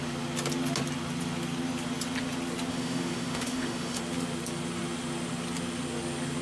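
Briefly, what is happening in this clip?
Eating sounds from tearing fried chicken apart by hand and chewing: scattered small clicks and crackles.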